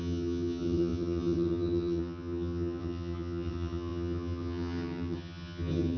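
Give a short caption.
Trail motorcycle engine running under changing throttle, revving and easing off several times.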